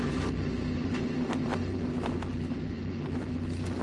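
A steady low engine drone with a few faint, brief clicks.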